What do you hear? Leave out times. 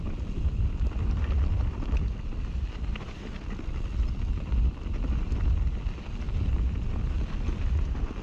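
Nukeproof MEGA enduro mountain bike riding down a dirt forest singletrack: tyres rolling over dirt and roots, with the bike rattling and clattering over the bumps and a low wind rumble on the camera's microphone.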